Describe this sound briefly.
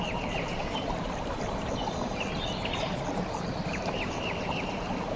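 Mountain stream flowing steadily, with small birds chirping in short, high calls over the rush of water.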